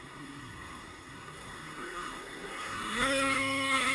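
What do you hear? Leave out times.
A 2012 Arctic Cat XF 800 snowmobile's two-stroke engine, fitted with a Sno Stuff high-performance silencer, running under a rider's throttle.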